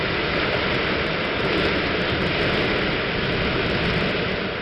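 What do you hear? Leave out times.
Long, loud rumble of an explosive building demolition, as the charges go off and a power-station boiler house collapses.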